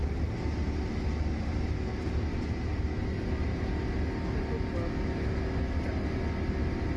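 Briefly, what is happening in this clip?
Steady low rumble of an Airbus A380's jet engines and airflow heard inside the cabin during the climb after takeoff, with a few faint steady whining tones above it.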